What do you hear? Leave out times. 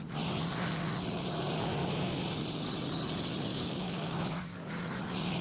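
Wood-Mizer LT15 Go sawmill running, its engine driving the band blade through a frozen, snow-filled pine log.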